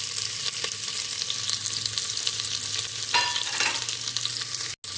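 Sliced onions sizzling and crackling in hot ghee and mustard oil in an open pressure cooker, stirred with a wooden spatula. There is a brief, louder, higher-pitched scrape about three seconds in.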